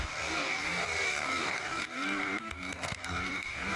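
Motocross dirt bike engine being ridden hard, its pitch rising and falling again and again as the throttle is worked, with a cluster of sharp knocks and clatter about halfway through.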